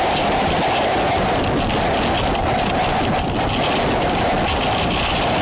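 Hurricane-force wind blasting the microphone, mixed with wind-driven rain, loud and unbroken, with a steady high moan running through it.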